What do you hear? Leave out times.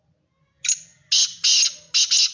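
Black francolin calling.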